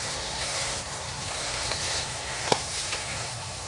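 Water sizzling faintly in a steady hiss on a still-hot Blackstone steel griddle top as it is wiped with folded paper towels held in tongs, with one light click a little before three seconds in.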